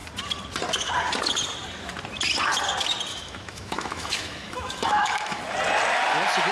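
Tennis rally on a hard court: a series of sharp racket-on-ball strikes and ball bounces, spaced about half a second to a second apart. From about five and a half seconds in, crowd applause and cheering swell up loudly as the point is won.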